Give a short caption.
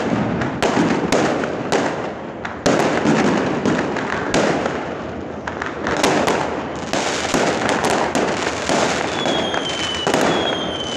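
A dense, loud barrage of aerial fireworks: many overlapping bangs and crackles from bursting shells and firecrackers.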